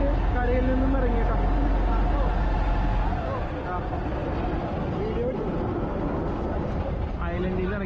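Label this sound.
boat engine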